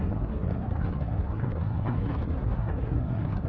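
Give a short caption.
Heavy wind buffeting on the microphone of a scooter travelling at about 60 km/h, with the TVS Ntorq 125's single-cylinder engine running underneath as a steady low hum.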